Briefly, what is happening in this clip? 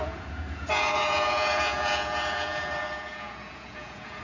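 An approaching train's locomotive air horn sounds a run of blasts, long and short, that get louder as it nears.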